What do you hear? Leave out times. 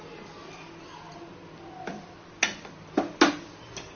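Wooden spatula stirring thick soup in a stainless steel pot, knocking against the pot several times.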